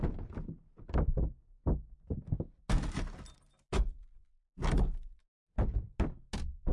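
A string of separate heavy impacts on an SUV's body, about fifteen in all: dull metal thunks and crunches with breaking glass. Each hit dies away quickly, and there are short silences between some of them.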